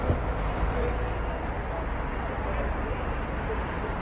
Soundscapes > Urban
Busy Street, Day, Buses, Cars 2, 2OA - Spatial Audio
Busy street during the day with a lot of traffic, Wood Green, London. Recorded with Reynolds 2nd Order Ambisonics microphone, the audio file has 9 tracks, already encoded into B-Format Ambisonics. Can be encoded into binaural format.
2OA, Ambience, Ambisonics, AmbiX, Binaural, Bus, Busy, Cars, City, City-Ambience, Day, Free, Immersive, Immersive-Audio, Multichannel, O2A, Road, Spatial, Spatial-Audio, Street, Traffic, Transport, Travel, Urban, Walking